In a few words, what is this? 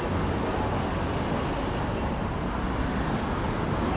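road traffic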